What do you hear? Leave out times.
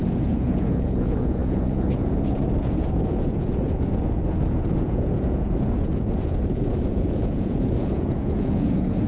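Sport motorcycle riding at road speed: wind rushing over the microphone with the engine running steadily underneath.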